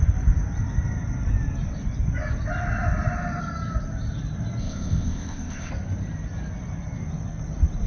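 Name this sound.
rooster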